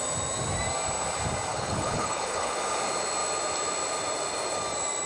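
Two electric motors spinning the 3D-printed centrifugal lift fans of a skirtless RC hovercraft: a steady high-pitched whine over a rush of air, starting to wind down right at the end as the power is cut.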